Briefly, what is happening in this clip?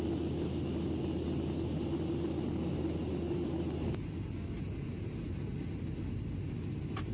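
Jet airliner cabin noise from a window seat: a loud, steady rumble of engines and rushing air with a steady hum and a faint high whine.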